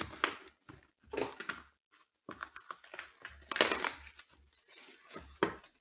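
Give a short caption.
Shrink-wrap on a sealed trading-card box being slit with a small knife and torn open: a string of short plastic tearing and crinkling rasps.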